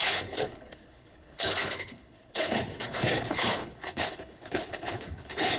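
Kitchen containers and a metal bowl clattering and clinking as they are handled and set down on stainless steel worktops. A short clatter at the start, another about one and a half seconds in, then near-continuous clattering through the second half.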